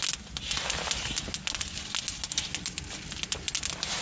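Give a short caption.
Wood campfire of small sticks crackling and popping, with frequent sharp irregular snaps over a low steady rumble of the flames.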